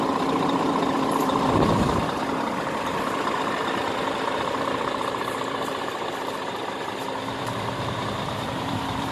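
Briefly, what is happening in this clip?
Scania R490 tractor unit's straight-six diesel idling steadily.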